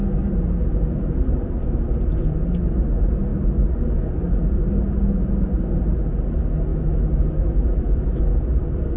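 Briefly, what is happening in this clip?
Steady in-flight cabin noise of an airliner: a loud, even rumble of engines and rushing air, with a faint hum.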